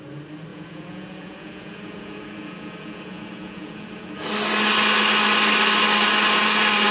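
NutriBullet blender motor running steadily, muffled under a sound-reducing enclosure hood. About halfway through the hood is lifted and the blender suddenly becomes much louder and brighter.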